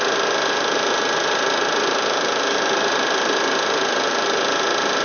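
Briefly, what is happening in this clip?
Home-movie film projector running, a steady mechanical whir with several constant tones.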